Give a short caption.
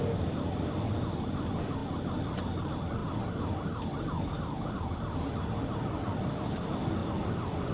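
Police patrol car siren sounding in a fast, rapidly rising-and-falling yelp over the cruiser's engine and road noise at high speed.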